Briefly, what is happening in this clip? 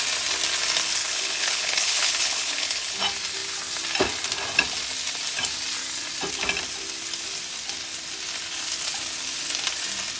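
Food frying and sizzling in a hot metal pan as it is stirred, with frequent clicks and scrapes of the utensil.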